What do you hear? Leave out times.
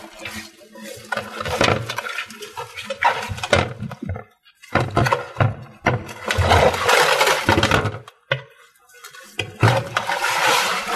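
Raw chicken being rubbed and turned by hand in an aluminium basin: irregular wet rubbing and scraping, with scattered knocks of the bird against the basin.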